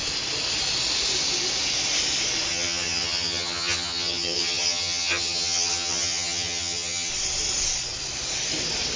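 Aerosol cleaner spray can hissing in one long continuous spray, washing spilled oil off the engine underside around a new oil filter.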